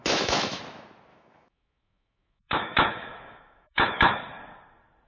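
Bushmaster XM15 E2S A2-style AR-15 firing 5.56 rounds: one loud shot with a long decaying echo, then after a short gap two quick pairs of shots that sound duller.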